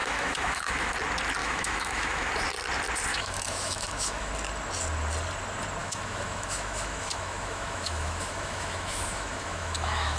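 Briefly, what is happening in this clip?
Someone eating cooked crab by hand.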